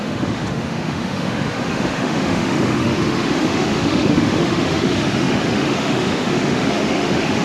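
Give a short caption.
Water pouring over a concrete weir and crashing into the churning pool at its foot.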